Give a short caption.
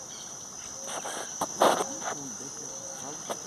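Steady high-pitched insect chorus.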